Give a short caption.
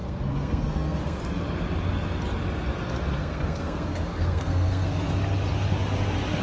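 Street traffic: the steady low rumble of cars running along a road.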